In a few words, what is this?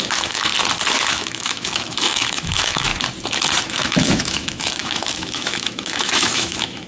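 card pack wrapper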